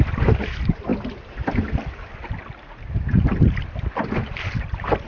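Wind buffeting the microphone, with water slapping against the hull of a small boat in choppy sea, making irregular low thuds.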